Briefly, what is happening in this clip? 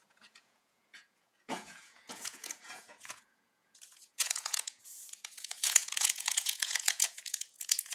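Foil trading-card pack wrappers being torn open and crinkled by hand, in several bouts of rustling with short pauses.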